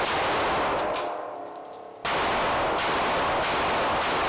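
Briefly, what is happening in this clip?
Pistol fired rapidly at an indoor range, each shot echoing briefly.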